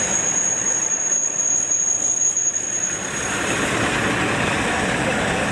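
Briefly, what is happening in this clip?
Level-crossing alarm ringing in a steady repeating pattern while a two-car KiHa 40 diesel railcar train approaches.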